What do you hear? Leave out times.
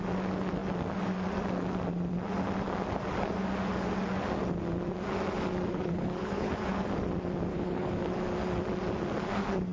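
Blade 350 QX3 quadcopter's four brushless electric motors and propellers, heard close up from the onboard camera, buzzing steadily with a hiss of wind noise on the microphone.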